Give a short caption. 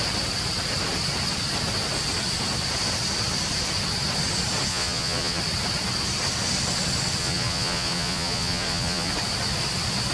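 Steady high-pitched drone of insects calling without a break.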